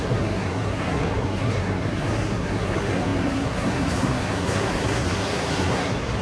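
Double-stack intermodal freight train's loaded container well cars rolling past close by: a steady rumble of steel wheels on the rails.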